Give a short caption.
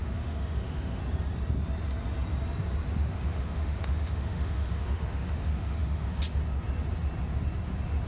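Diesel freight locomotives led by a Union Pacific unit approaching slowly, their engines running with a steady low rumble.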